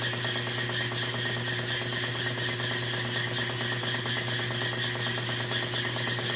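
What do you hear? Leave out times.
Borg Warner Velvet Drive 71C-series marine transmission running on a belt-driven test stand, shifted into reverse for a pressure check: a steady mechanical hum with several held tones and a fast, faint rattle, unchanging throughout.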